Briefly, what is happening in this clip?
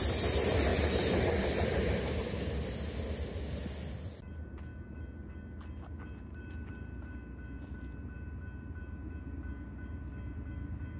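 Freight train of covered hopper cars rolling past close by: steady rumble and clatter of steel wheels on rail, with high-pitched wheel squeals.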